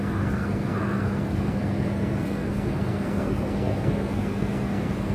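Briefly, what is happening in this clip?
A steady machine hum with a constant low drone and no change in pitch or level.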